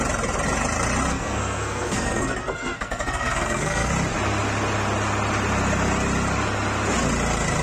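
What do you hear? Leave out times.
Swaraj 735 FE tractor's three-cylinder diesel engine running under load as it pulls a trolley heaped with earth, its note rising and falling with the throttle, with a few brief knocks.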